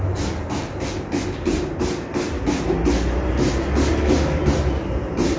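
Trigger spray bottle squirting over and over, short hissing sprays at about three a second, with a brief pause near the end.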